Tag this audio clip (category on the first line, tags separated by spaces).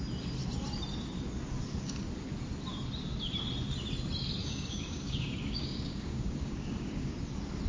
Soundscapes > Nature
soundscape weather-data raspberry-pi modified-soundscape data-to-sound nature field-recording natural-soundscape artistic-intervention phenological-recording alice-holt-forest sound-installation Dendrophone